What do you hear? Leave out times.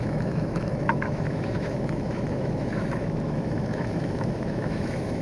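Gas-canister camping stove burning under a metal mess tin of frying bacon: a steady rushing noise.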